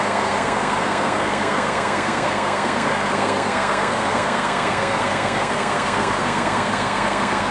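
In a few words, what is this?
background noise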